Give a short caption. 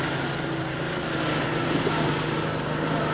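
Tatra 613 saloon driving at speed on a test track: its air-cooled V8 engine runs with a steady drone under tyre and road noise.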